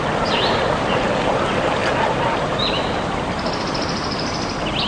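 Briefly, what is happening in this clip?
Forest ambience.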